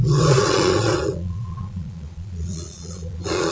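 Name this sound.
cat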